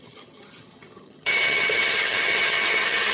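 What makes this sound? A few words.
stand mixer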